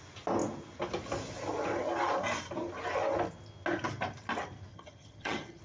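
Metal spoon stirring and scraping a thick spice paste in a steel pot, with a few sharp clinks as it knocks the pot. The loudest clink comes about half a second in and others near the end. The masala is being fried with a splash of water added so it does not burn.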